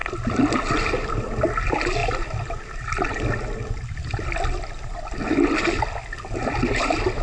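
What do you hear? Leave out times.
Water gurgling and sloshing around a camera held in shallow sea water, a steady wash of noise broken by many small irregular gurgles.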